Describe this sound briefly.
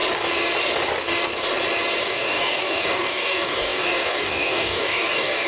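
Electric hand mixer running steadily, its beaters whipping heavy cream, with scattered clicks.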